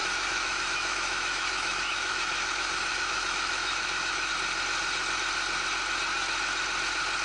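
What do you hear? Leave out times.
Case IH Magnum 310 tractor's diesel engine idling steadily, heard close to its vertical exhaust stack.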